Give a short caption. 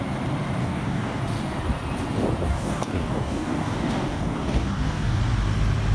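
Heavy diesel trucks (semi-trailer and road-train prime movers) driving slowly past, engines pulling steadily, with tyre and road noise.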